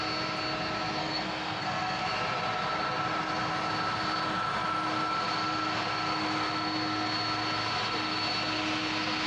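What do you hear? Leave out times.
Airbus A330 airliner's jet engines whining steadily at low taxi power as it rolls past, a mix of held tones over a rushing hiss.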